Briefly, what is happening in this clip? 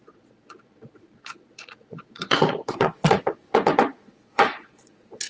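A string of sharp clicks and knocks from the AMB spindle's plastic housing and small hand tools being handled as the housing is opened to reach the motor brushes. Faint ticks come first.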